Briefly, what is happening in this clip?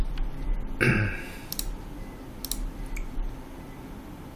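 Computer keyboard typing.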